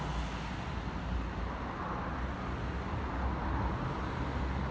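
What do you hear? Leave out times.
Road traffic: cars and other vehicles passing on a busy city road.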